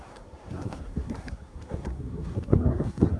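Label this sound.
camera handling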